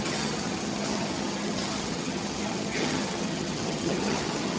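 Loud, steady machinery noise in a workshop: an even roar with a low hum under it and a few faint knocks.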